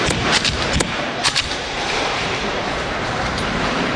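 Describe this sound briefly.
Airsoft guns firing in an indoor arena.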